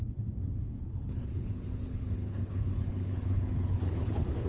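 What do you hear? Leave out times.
A steady low engine drone, with wind noise on the microphone.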